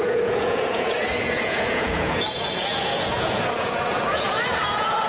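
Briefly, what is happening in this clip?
Basketball being dribbled and bouncing on a wooden gym floor during a game, with voices of players and onlookers calling out throughout, echoing in a large hall.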